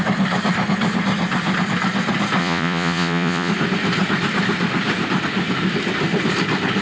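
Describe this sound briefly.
Steam tank locomotive running past under steam with a train of passenger coaches: rapid chuffing and hiss.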